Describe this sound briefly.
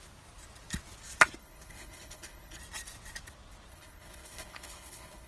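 Split birch firewood handled and scraped together: four scratchy wooden strokes.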